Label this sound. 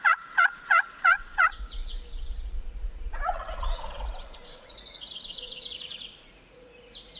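wild turkey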